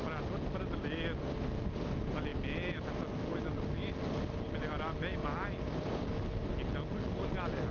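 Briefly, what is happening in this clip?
Wind rushing over the microphone while a sport motorcycle cruises at steady highway speed, its engine holding one even drone.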